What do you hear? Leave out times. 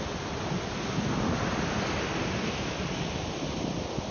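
Ocean surf breaking and foaming up the beach.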